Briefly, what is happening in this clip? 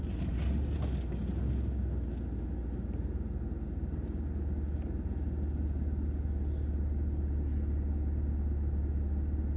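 Off-road vehicle's engine and drivetrain running steadily under load, a deep rumble heard from inside the cab.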